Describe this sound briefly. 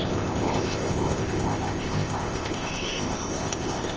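Aquarium water splashing and bubbling steadily from tank filters and air pumps.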